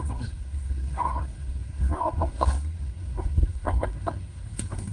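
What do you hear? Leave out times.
A small flock of hens clucking in short, scattered clucks.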